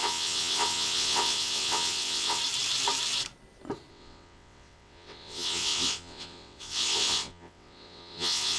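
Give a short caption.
EMCO metal lathe running with the tool cutting a small metal part.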